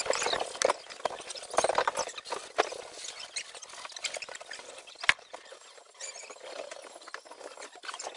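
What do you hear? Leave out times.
Plastic drop sheets crinkling and rustling as a person moves about on and against them, in irregular scratchy bursts with small clicks.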